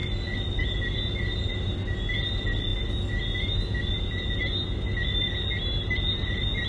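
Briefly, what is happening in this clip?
A chorus of many small frogs calling, their high chirps overlapping into a steady, pulsing din at two high pitches.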